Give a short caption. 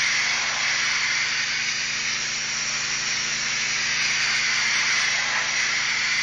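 Pressure washer jet spraying onto a brick wall.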